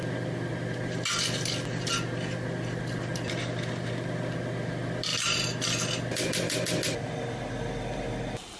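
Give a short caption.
Cooking sounds at a saucepan.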